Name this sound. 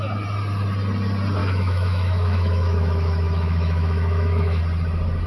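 excavator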